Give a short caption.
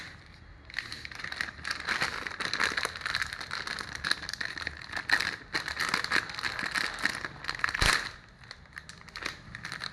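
Dry urad dal poured from a plastic bag into a steel measuring cup and bowl, the grains rattling and pattering on the metal with clinks of the cup.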